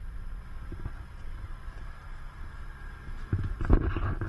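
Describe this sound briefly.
Off-road vehicle's engine running steadily, stuck in a water crossing. Twigs and dry branches crackle and snap close by.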